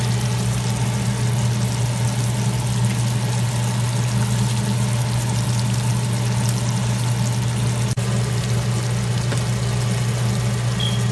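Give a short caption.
A steady low hum, like a fan or motor, holding one level throughout, with no distinct sounds rising above it.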